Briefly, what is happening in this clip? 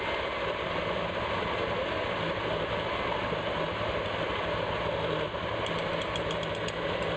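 Countertop blender motor running steadily at high speed, pureeing roasted pumpkin for soup.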